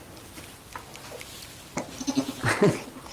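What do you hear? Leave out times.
Goat kid bleating.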